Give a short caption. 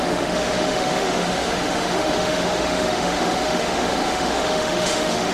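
Steady mechanical hum and hiss, like a fan or air conditioner running, with a constant low tone.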